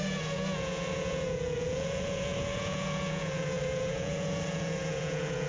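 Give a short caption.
Onboard sound of a 5-inch FPV racing quadcopter's four brushless motors and propellers: a loud, buzzing whine whose pitch rises and falls with the throttle as it flies.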